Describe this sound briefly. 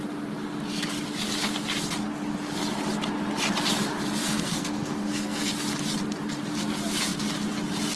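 Rustling and crinkling of a thin waterproof drybag and a fleece garment being stuffed into it.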